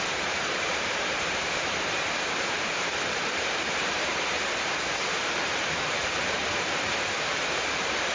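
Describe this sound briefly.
Heavy rain pouring down steadily onto a waterlogged artificial-turf pitch, a dense, even hiss that does not let up.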